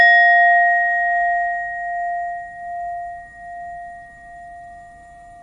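A single bell struck once, ringing out in a clear tone that fades slowly with a wavering loudness. It marks the change from one qigong exercise to the next.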